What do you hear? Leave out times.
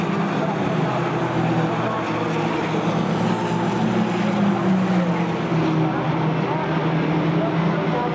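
A field of mini stock race cars, Fox-body Mustangs among them, running together on a short oval: several engines working hard at once, their pitch rising and falling over and over as the cars lap.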